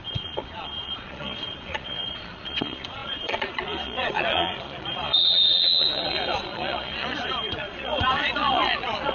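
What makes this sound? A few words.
whistle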